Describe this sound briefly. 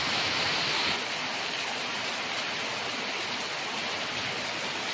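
Heavy thunderstorm downpour.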